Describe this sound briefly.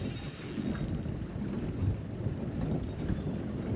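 Wind buffeting the microphone, a steady rough rumble with no clear rhythm.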